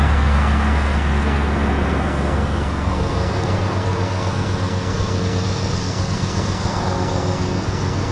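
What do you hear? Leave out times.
Single-engine propeller towplane droning steadily overhead while it tows a glider under power.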